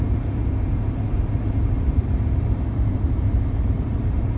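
Steady low rumble of engine and road noise heard from inside the cabin of a moving car or truck.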